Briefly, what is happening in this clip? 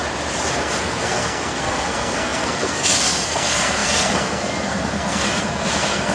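Norfolk Southern GE diesel-electric freight locomotives running as they roll past, the engine sound growing louder as they come closer, with a couple of sharp wheel clicks over the rails.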